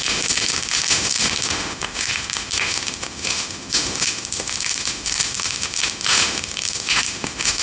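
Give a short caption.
Thin plastic bags crinkling and rustling as soft modelling clay is peeled out of them by hand.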